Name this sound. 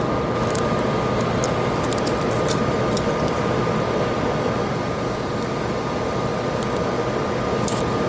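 fan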